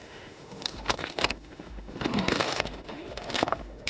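Crunching and rustling of dry leaves, twigs and brush under boots and against clothing as a person pushes through undergrowth, in irregular bursts with a few sharp snaps about a second in and a longer, louder crunch about two seconds in.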